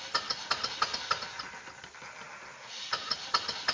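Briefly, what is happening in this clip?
Chiltern model beam steam engine running with rapid clattering beats that swell and ease in a regular cycle.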